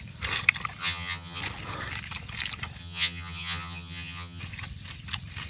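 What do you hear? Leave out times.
Close-miked eating sounds: wet chewing and mouth noises of people eating raw shrimp salad by hand, with many small clicks, over a steady low rumble.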